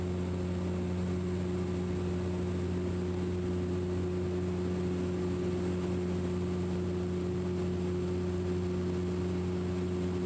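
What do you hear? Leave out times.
Cabin drone of a DHC8-Q400's twin turboprop engines and propellers in climb, heard from inside the cabin: a steady low hum of several held tones.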